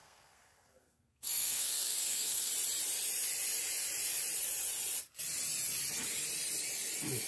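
Aerosol brake cleaner spraying in a long steady hiss that starts about a second in, breaks off for a split second, then carries on, degreasing spilled engine oil during an oil change.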